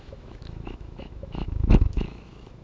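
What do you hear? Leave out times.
A domestic cat purring close to the microphone.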